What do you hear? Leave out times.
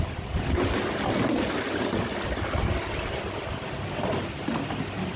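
A piston filling machine runs with a steady low hum as engine oil is dispensed into 1-litre plastic bottles.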